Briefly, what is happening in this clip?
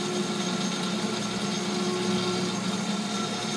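Amada HA-250W automatic horizontal band saw running: a steady mechanical noise with an even hum under it.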